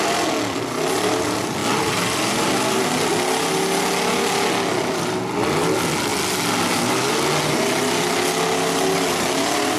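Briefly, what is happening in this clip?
Several demolition derby cars' engines revving hard at once, their pitches rising and falling over one another as the cars push against each other and spin their wheels on the dirt.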